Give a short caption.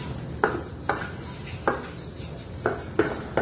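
Wooden spoon scraping thick cream out of a nonstick saucepan, knocking against the pan a dozen or so times at an uneven pace.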